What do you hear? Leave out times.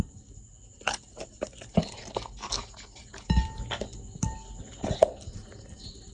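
Labrador chewing and biting food up close: wet, crunchy mouth sounds and many irregular clicks of teeth, with a few sharper knocks.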